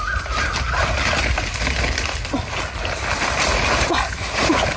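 Leaves and branches rustling faintly as a fruit tree's branches are pulled and fruit picked. About four seconds in, a run of short, low hooting calls begins, roughly two a second, louder than the rustling.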